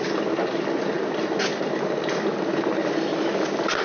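Electric kettle heating water towards the boil: a steady rumbling, bubbling hiss with faint crackles. A sharp click comes just before the end.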